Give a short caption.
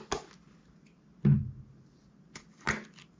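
Slime being squished, stretched and pressed by hand, giving irregular sticky pops and crackles in clusters.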